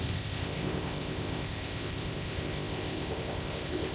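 Formula One race cars' engines heard at a distance, their pitch rising and falling as they run through the corner, under a steady low hum and hiss from the old broadcast recording.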